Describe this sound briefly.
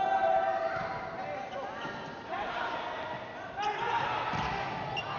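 Volleyball ball strikes from a rally in an indoor arena.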